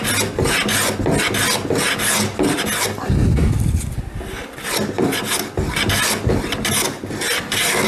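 Stanley bench plane with a freshly sharpened iron taking shavings off a rough maple board in repeated strokes, each stroke a scraping hiss, with a short lull about halfway through. The board is still being flattened.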